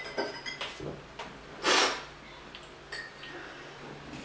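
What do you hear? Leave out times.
Coffee-cupping slurps: coffee sucked loudly off cupping spoons in short hissing pulls.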